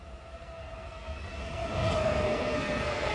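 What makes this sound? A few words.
freight train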